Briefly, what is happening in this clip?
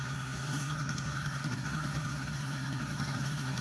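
Legal Eagle ultralight's four-stroke V-twin Generac engine running steadily during takeoff.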